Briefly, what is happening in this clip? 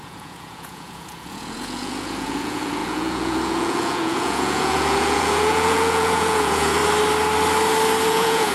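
Diesel engine of a Mack MR garbage truck revving up and holding.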